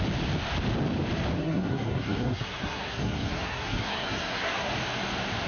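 Tortum Waterfall pouring: a loud, steady rushing noise with a heavy low rumble.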